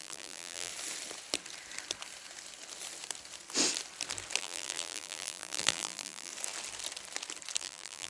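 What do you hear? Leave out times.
Rustling and crinkling close to the microphone, with many scattered clicks.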